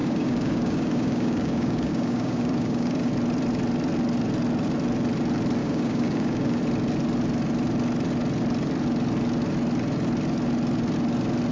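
Wooden fishing boat's engine running steadily and loudly under way, an even drone with no change in speed. It cuts off suddenly near the end.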